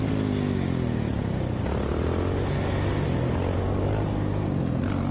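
ATV and dirt bike engines running close by, their pitch falling and rising several times as the throttle is worked, mixed with road and wind rush.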